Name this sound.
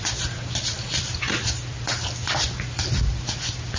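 trading cards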